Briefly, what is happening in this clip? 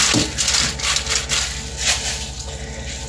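Marinated chicken drumsticks being laid out by hand in a foil-lined baking tray: quiet wet plops and light crinkles of the aluminium foil.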